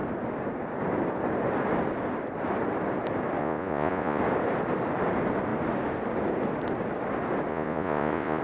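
Steady rush of wind on the microphone, mixed with skis sliding over snow during a downhill run, with a few faint small clicks.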